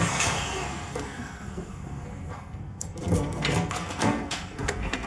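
A vacuum cleaner running in the corridor, its motor whine sliding down in pitch as it is switched off and winds down over a couple of seconds. After that come sharp clicks and knocks as a hotel room door's lever handle and latch are worked.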